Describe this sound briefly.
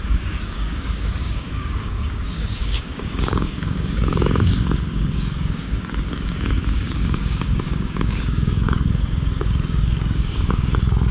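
Stray cat purring steadily at close range while it is stroked and scratched under the chin.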